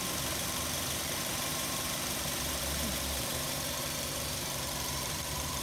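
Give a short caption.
Suzuki Swift's 1.5-litre four-cylinder petrol engine idling steadily, heard close up from the open engine bay.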